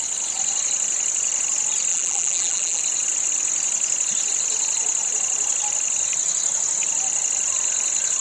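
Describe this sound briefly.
Steady, high-pitched shrill chorus of insects from the roadside forest.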